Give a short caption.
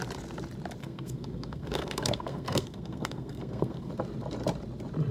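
Crinkly plastic snack bag of cheese puffs being handled and worked open by hand, giving a dense run of irregular crackles.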